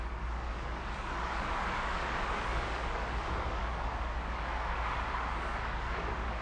MacArthur BART, Oakland, CA, USA - MacArthur BART Station
Recorded with a pair of DPA 4060s and a Marantz PMD661